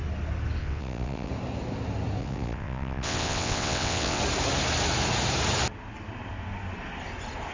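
Outdoor street ambience with road traffic running as a steady low rumble. About two and a half seconds in, a louder hiss cuts in abruptly and stops just as suddenly about three seconds later.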